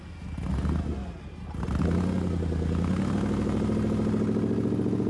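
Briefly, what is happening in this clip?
Off-road 4x4 competition truck's engine revving in two short surges.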